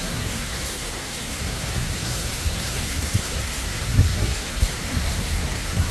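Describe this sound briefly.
Rain falling steadily on the ground.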